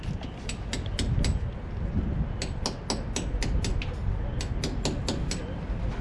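Low wind rumble on the microphone with a string of sharp, irregular clicks, a few a second.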